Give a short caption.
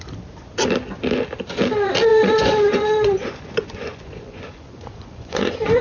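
Cornstarch chunks crunching and aluminium foil crinkling as they are picked out and chewed, with sharp crackles and clicks.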